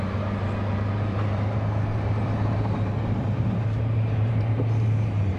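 Honda Prelude's four-cylinder engine and tyres heard from inside the cabin while cruising on a highway: a steady low engine drone over road noise, the drone easing slightly near the end.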